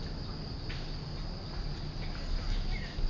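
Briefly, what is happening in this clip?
Insects in tropical forest making a steady, high-pitched drone, over a low rumble and a few faint clicks.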